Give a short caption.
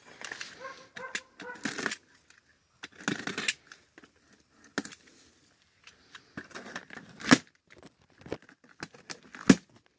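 A box cutter slicing packing tape and cardboard on a shipping box, in a run of irregular scraping and tearing strokes.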